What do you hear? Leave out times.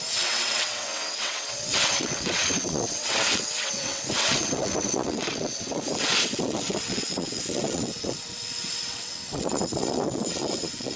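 Radio-controlled helicopter in flight: a steady high-pitched whine that wavers slightly in pitch as it manoeuvres.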